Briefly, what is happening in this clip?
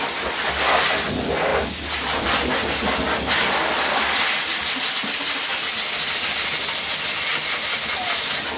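Dog grooming blow dryer blowing air through its hose onto a dog's coat: a loud, steady rushing hiss of air.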